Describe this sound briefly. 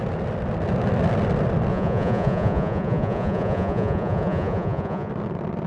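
Space Shuttle launch: a loud, continuous rocket roar from the main engines and solid rocket boosters, heavy in the bass.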